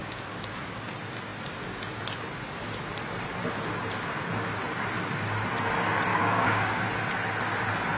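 Metal knitting needle tips clicking lightly and irregularly against each other as knit stitches are worked, over a soft rustle of wool yarn and hands that swells a little near the middle.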